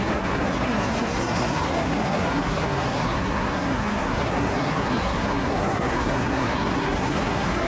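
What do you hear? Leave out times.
Steady outdoor background hiss and hum.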